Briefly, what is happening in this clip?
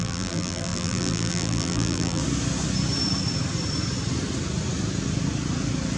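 Steady low background rumble.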